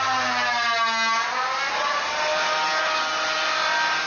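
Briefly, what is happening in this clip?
Paper towel squeaking on the glass panel of a frameless shower as it is wiped back and forth, a continuous squeal that rises and falls in pitch with each stroke.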